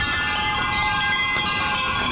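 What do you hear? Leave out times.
Many hanging temple bells rung by hand one after another, their overlapping tones making a continuous ringing.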